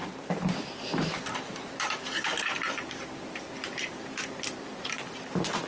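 Plastic Lego pieces clicking and rattling as a brick-built Lego car is picked up and handled and a small piece is fitted on. A scatter of light clicks, thickest about one and a half to two and a half seconds in.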